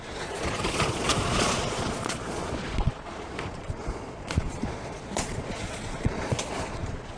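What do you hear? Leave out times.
Footsteps through woodland undergrowth: irregular crunching and rustling of leaves and brush.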